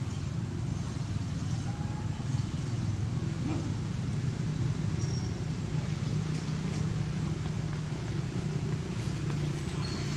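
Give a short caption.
Steady low background rumble, like distant road traffic, with a few brief, faint high chirps.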